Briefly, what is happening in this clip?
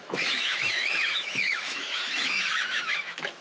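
Many overlapping high-pitched warbling squeals and chirps.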